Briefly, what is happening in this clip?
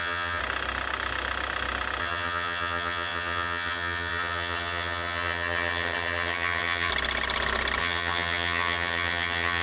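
Opel Vectra B's X20DTH 2.0 four-cylinder turbodiesel idling steadily.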